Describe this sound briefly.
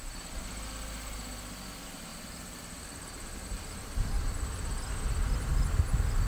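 A car driving along a narrow paved road.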